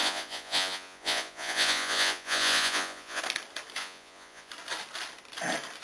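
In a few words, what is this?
paper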